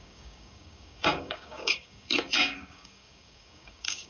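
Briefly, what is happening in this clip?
Small metal embroidery scissors being handled and set down on the tabletop.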